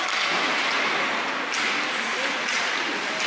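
Ice hockey game in an arena: a steady rush of rink and crowd noise, broken by three sharp knocks on the ice.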